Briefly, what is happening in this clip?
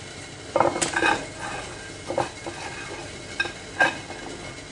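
Damp, oiled angel-hair vermicelli being scooped by hand from a clay platter into a metal steamer pot: soft rustling handfuls with a few light knocks of hand and pot against the dishes, in short separate bursts.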